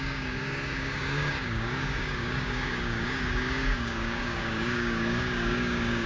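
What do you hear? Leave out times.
Off-road 4x4's engine working hard under load, its pitch wavering up and down and the sound growing steadily louder.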